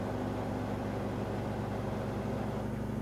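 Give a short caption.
Panasonic NA-168VG2 inverter front-loading washing machine running, its motor and drum giving a steady hum with a fast pulsing rhythm, struggling to get its final spin going.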